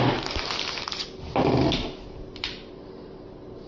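Two short bursts of rustling and crinkling handling noise, then a single sharp click.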